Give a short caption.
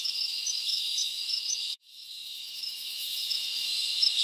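A steady, high-pitched chorus of insects, crickets by its sound, with regular chirps over a continuous trill.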